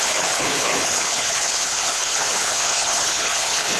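Chopped tomato sizzling steadily in hot oil in an aluminium kadhai on a low flame, with two light knocks of a metal spatula against the pan within the first second.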